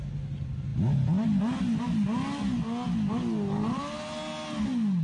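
Motorcycle engine revved in a run of quick throttle blips, its pitch swooping up and down about eight times. It is then held high for about a second and drops back to idle near the end.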